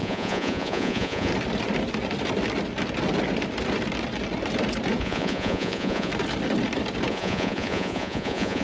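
Close-up chewing of a chicken wing: a steady run of wet, crackly mouth clicks and smacks.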